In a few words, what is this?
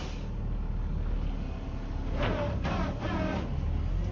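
backup alarm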